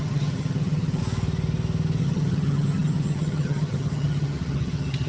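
A motorcycle engine idling steadily, a rapid even pulsing that swells slightly in the middle.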